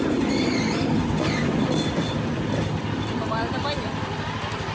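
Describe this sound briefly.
Bamboo train (norry) running on rails, heard from aboard: its small engine running and the wooden platform rumbling and rattling over the track, loud and dense.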